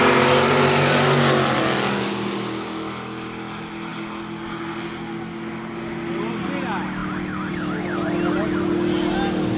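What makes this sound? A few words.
race car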